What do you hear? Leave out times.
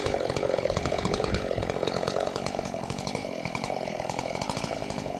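Two-stroke chainsaw running at full throttle as it cuts into a casuarina trunk, its pitch dipping and recovering as the chain bites.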